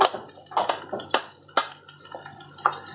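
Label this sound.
spatula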